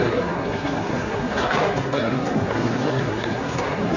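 Steady murmur of a street crowd around a Holy Week float, with a short voice heard about two seconds in.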